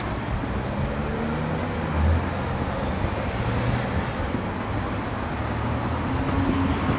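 Road traffic: car engines running and driving past at a town junction, a steady low rumble with a brief swell about one and a half seconds in, growing louder near the end.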